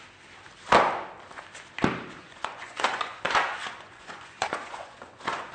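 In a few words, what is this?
papers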